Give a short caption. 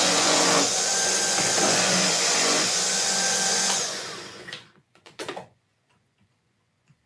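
Food processor shredding an onion through its small-hole shredding disc. A few plastic clicks as the disc and lid are fitted.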